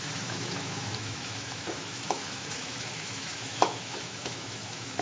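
Tomatoes, green chillies and spices sizzling in hot oil in a stainless steel pot, left to cook until the tomatoes soften. A few sharp clicks break the steady sizzle, the loudest two in the second half.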